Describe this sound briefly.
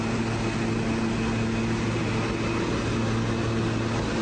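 New York City subway train of R160 cars standing at the platform, its on-board equipment and air conditioning giving a steady hum with several low, even tones.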